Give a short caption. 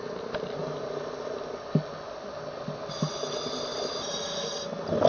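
Scuba diver breathing through a regulator underwater.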